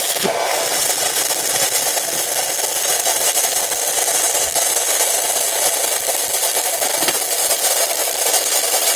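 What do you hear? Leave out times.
Steady crackling hiss of a stick-welding (arc) electrode burning as it lays a weld on a steel bush.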